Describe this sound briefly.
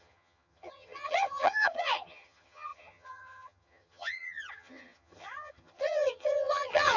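Children shouting and yelling while they play.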